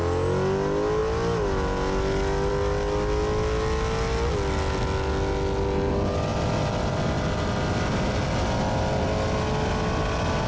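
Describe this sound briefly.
Ram pickup's Hemi V8 at full throttle on a drag-strip pass.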